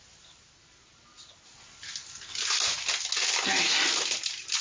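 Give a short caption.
Food packaging crinkling and rustling as it is handled.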